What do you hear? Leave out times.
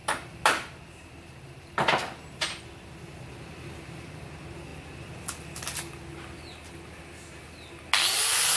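Irregular sharp knocks on a wooden door frame, many of them coming two at a time, like light hammer taps.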